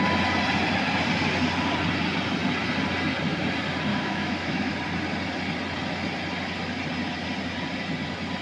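Mitsubishi motor grader's diesel engine running steadily with a rattly clatter as the grader drives away over a dirt road, its sound slowly fading.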